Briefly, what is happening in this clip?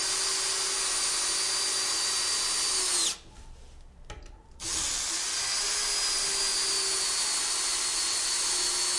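Bosch GSB 18V-21 (GSB 180-LI) 18 V cordless drill driver in first gear driving three 6 × 100 mm wood screws into a timber beam.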